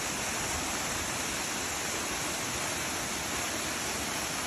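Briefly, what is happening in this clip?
Small waterfall splashing over rock ledges into a rock pool: a steady, unbroken rush of falling water.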